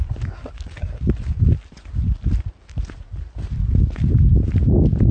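Wind buffeting the phone's microphone in uneven gusts, strongest shortly before the end, with footsteps crunching on a sandy gravel path.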